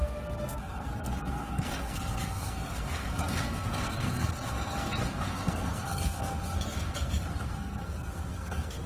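Trams passing close by on curved street track: a low rumble of wheels and running gear, clacks as the wheels cross rail joints and switches, and a faint steady squeal from the wheels on the curve.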